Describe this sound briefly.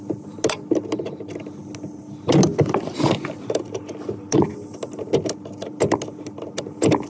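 Screwdriver prying and tapping at the steel pin joining the brake pedal to the booster pushrod: irregular sharp metallic clicks and scrapes.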